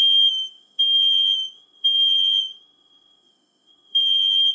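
Household smoke alarms sounding the code-3 evacuation pattern: three loud, high-pitched beeps, a pause of about a second and a half, then three more beeps. The alarms are going off for no apparent reason, a false alarm. A single faint click comes about a third of half a second in.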